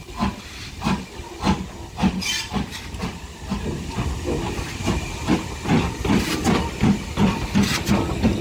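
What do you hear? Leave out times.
BR Standard Class 4MT 2-6-4 tank steam locomotive passing slowly at close range: a regular run of knocks from its wheels and motion that grows louder and quicker as it goes by, over a low rumble.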